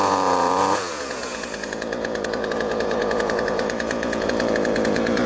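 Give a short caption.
Poulan two-stroke chainsaw running at high revs and cutting through a rotten log.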